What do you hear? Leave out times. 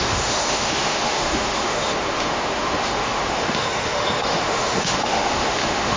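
Outdoor woodland ambience.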